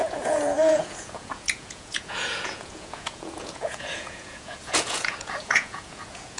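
A baby's brief squeaks and grunts and wet mouth smacks while sucking on a lemon slice, the sourness making him grimace.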